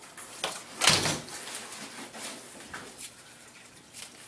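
A single loud thump about a second in, with lighter clicks and knocks scattered around it.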